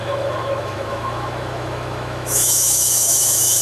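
Car engine idling steadily with the AC running while the refrigerant is charged. About two and a half seconds in, a loud hiss starts and lasts about a second and a half: R134a gas spurting from the loosened charging-hose fitting as the hose is bled of air.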